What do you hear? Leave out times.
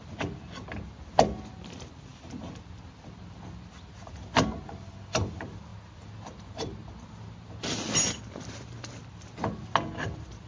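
Small metal clicks and knocks of rear drum-brake shoes and their springs being fitted by hand.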